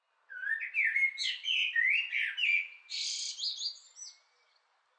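A songbird singing a string of warbled whistled phrases that rise and fall, with a harsher note a little past the middle. It starts about half a second in and stops after about four seconds.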